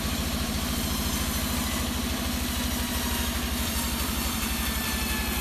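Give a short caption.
Engine-driven band sawmill running steadily with an even, rapid low pulse, as teak logs are fed through the blade.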